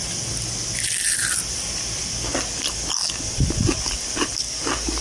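Crunching of a person biting into and chewing a crispy fried onion ring with a breadcrumb coating: a crisp bite about a second in, then a run of sharp crunches through the second half.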